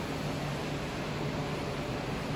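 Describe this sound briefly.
EPE foam sheet extrusion line running: a steady machine noise with a faint low hum under it.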